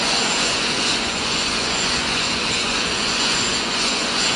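Steady jet aircraft noise on an airfield: a constant roar with a faint high whine running through it.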